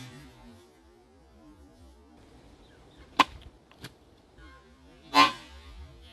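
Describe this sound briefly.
A katana blade cutting through a pumpkin.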